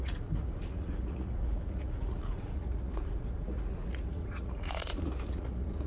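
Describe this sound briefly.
Crisp fried panipuri (fuchka) shells crunching as they are bitten and chewed.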